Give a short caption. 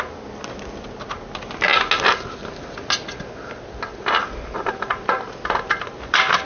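Irregular clicks, taps and rustles of a rubber bicycle tire and inner tube being handled and pressed against a carbon wheel rim while they are fitted, the valve being worked into the valve hole.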